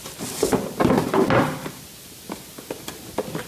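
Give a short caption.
Cardboard toy box handled and turned over in the hands: scraping, tapping and light knocks, in two spells with a quieter gap between.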